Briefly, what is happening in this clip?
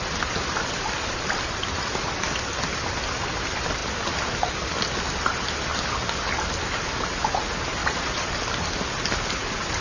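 Steady rain falling on glazed Korean earthenware onggi jars and their lids, an even hiss of rain with many single drops ticking sharply on the pottery.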